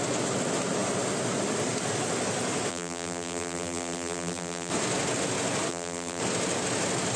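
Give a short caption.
Computerized embroidery machine (BABA) running steadily, its needle bar stitching continuously as it sews silver metallic cord onto fabric.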